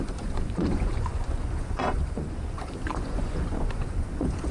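Wind buffeting the microphone over water moving around small plastic kayaks at sea: a steady low rumble, broken by a few short sharp sounds about a second, two seconds and three seconds in.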